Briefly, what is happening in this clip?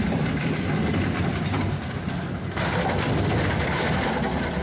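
Single-shaft shredder (ARP EZ 100) running under load, its toothed rotor chewing through material with a loud, steady grinding drone.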